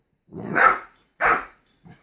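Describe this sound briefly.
Dog barking in volleys of several barks with short pauses between them: excited play barking at a balloon.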